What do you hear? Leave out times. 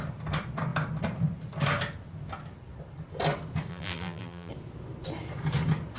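Scattered light clicks and clinks from handling a brake-pipe flaring bar: the copper pipe being seated in the clamp bar and the wing nuts turned to clamp it. A steady low hum sits underneath.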